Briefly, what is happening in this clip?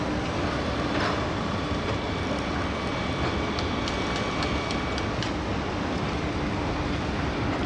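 Steady ambience of a large construction site and city: a continuous rumble of heavy machinery and traffic with a low hum and a few faint knocks.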